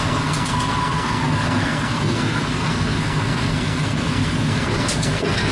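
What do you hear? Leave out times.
Passenger train rolling through station tracks, its wheels clacking over rail joints and switches in an uneven rhythm over a steady running rumble.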